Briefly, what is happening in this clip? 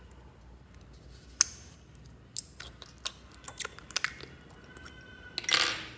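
A small plastic tube of store-bought slime being handled and opened.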